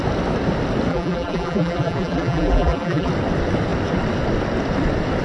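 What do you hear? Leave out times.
Mountain trout stream's water running over rocks, a steady continuous rush with no breaks.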